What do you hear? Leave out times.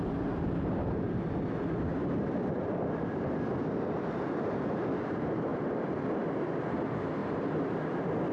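Car ferry under way, heard from its open upper deck: a steady rush of wind and ship's machinery, with a faint constant hum.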